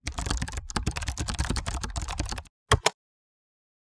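Rapid typing on a computer keyboard: a fast, dense run of keystrokes for about two and a half seconds, then two separate clicks a moment later.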